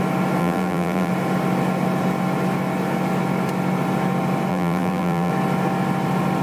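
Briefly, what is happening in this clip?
Engine and propeller of a small single-engine plane droning steadily, heard inside the cockpit.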